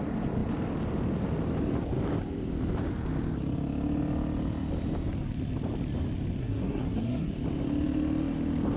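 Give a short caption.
Small dual-sport motorcycle engine running at road speed.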